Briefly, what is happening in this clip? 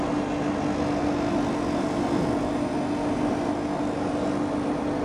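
Foam-splitting machine running steadily while slicing memory foam into thin sheets.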